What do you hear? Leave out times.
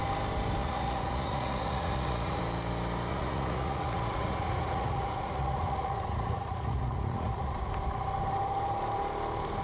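BMW GS adventure motorcycle's twin-cylinder engine running under way, its note rising and falling with throttle and gear changes, over steady wind and road noise.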